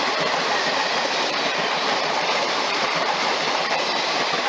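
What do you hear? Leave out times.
Indian Railways express train's coaches running past close by, a loud, steady rush of wheels on rail.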